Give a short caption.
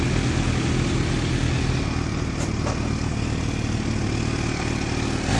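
Kawasaki Ninja H2's supercharged inline-four running steadily at low revs while the bike rolls slowly.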